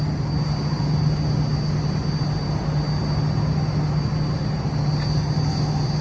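Semi-truck diesel engine idling: a steady low hum with a thin high tone above it.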